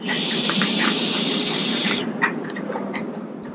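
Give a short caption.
A vape being drawn on.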